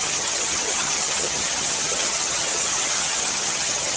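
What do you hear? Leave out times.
Steady rushing of a waterfall, the recorded water sound of a waterfall live wallpaper app.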